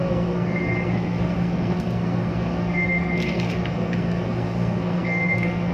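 A freshly powered CCTV DVR booting up: a steady electrical hum of its cooling fan and hard disk, with a short high-pitched beep repeating about every two and a half seconds. A few light clicks come just past the middle.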